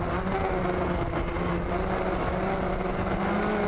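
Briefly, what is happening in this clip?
DJI Phantom quadcopter's motors and propellers buzzing in flight, heard from a camera mounted on the drone.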